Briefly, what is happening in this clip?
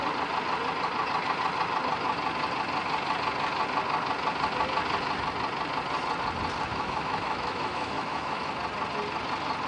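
F-35 fighter's jet engine running on the ground: a steady whine and hum.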